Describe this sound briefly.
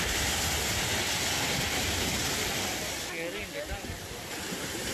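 Rough sea surf breaking against a broken concrete seawall and washing over the rubble.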